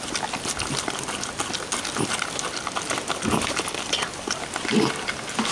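Dog whelping a puppy: a few short low grunts, the loudest about five seconds in, among small wet clicks and rustles of newspaper as the newborn puppy is handled.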